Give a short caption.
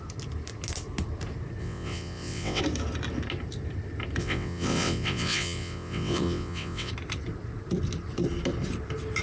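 LEGO bricks being handled and pressed together: scattered light plastic clicks and taps at irregular intervals.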